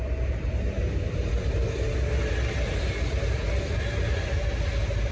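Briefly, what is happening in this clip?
A train passing by on the line.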